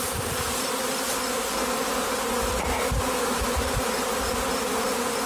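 Honey bee swarm buzzing steadily around and on a nuc box as the bees gather at the entrance to go in after their queen. A few soft low thumps come near the middle.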